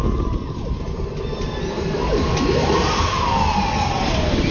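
Heavy low rumble of wind rush on a microphone carried aboard a Technical Park Loopfighter as the ride flips its riders upside down. Long rising and falling screams from the riders slide over it.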